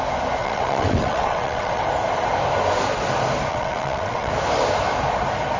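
Passenger train carriage running at speed on electrified track: a steady rumble of wheels on rail, with two heavy thuds from the wheels, about half a second in and near the end, while the train runs over a set of points.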